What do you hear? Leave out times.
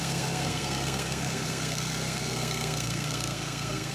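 Honda CBR150R's single-cylinder four-stroke engine running at steady revs as the bike is ridden across loose sand.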